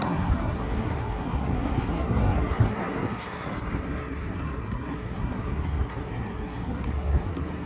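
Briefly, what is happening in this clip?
Busy city street ambience.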